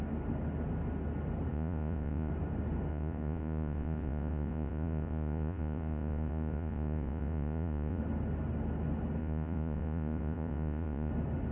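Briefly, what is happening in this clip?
Steady cabin noise of an airliner in cruise.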